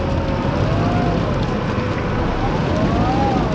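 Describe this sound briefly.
Off-road vehicle engines running under load during a mud recovery, a bogged pickup being pulled out on a tow strap. The engine pitch rises and falls several times as the throttle is worked, with wind noise on the microphone.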